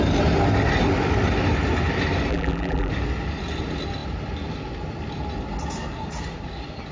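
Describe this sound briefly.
Historic electric train passing close and pulling away, the running rumble of its wheels and the E.428 electric locomotive at the rear fading steadily as it recedes.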